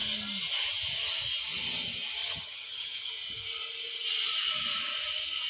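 Steady high-pitched hiss that cuts off suddenly near the end.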